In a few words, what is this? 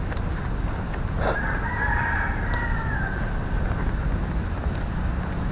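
rooster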